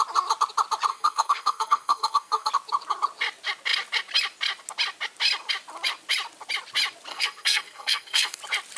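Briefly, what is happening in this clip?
Chukar partridge calls.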